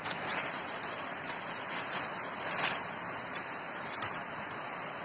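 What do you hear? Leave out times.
Steady rushing background hiss, with a few short crackles of dry bamboo leaves and sheaths disturbed as a machete is worked at the base of a bamboo shoot.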